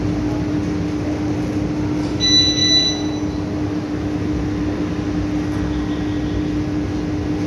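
A steady low hum runs throughout. About two and a half seconds in, a domestic canary gives one short, clear whistled note.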